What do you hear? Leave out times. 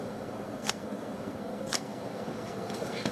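A steady low background hum in a small room, with a few sharp light clicks and the soft rustle of a person's clothing as he moves.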